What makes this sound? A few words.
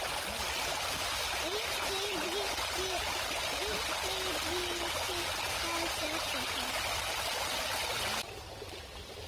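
fountain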